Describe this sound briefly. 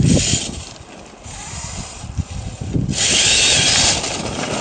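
HPI Savage Flux RC monster truck with a brushless motor on a 4S LiPo, driving on packed snow: its drivetrain runs in bursts and its tyres spin and spray snow.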